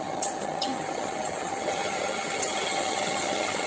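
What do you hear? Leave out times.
Steady whir of an electric blower motor.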